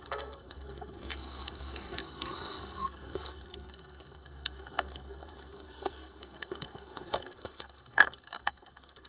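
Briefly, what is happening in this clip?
Mountain bike rolling over a rough dirt singletrack: continuous rattling from the bike with frequent sharp knocks as it hits stones and bumps.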